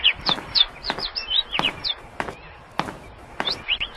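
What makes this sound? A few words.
birds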